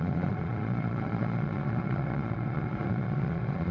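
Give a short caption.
Fuel-injected 283 V8 of a 1957 Corvette race car heard from inside the open cockpit, running hard on track. The revs repeatedly climb and drop.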